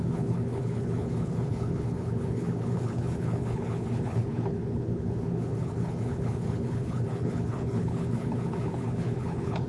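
Soft rubbing of 2500-grit sandpaper, taped to a Wicked Edge ceramic stone, stroked along the edge of a Kershaw Skyline's 14C28N steel blade during final polishing. A steady low hum sits underneath.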